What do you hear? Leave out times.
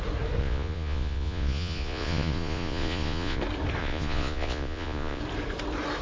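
Wind rushing over the camera microphone and a mountain bike's knobby tyres rolling over dirt singletrack at speed, with a steady hum and scattered knocks and rattles from the bike over the trail.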